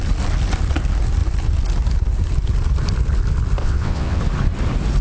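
Strong wind buffeting the microphone: a loud, steady low rumble with a rushing hiss over it.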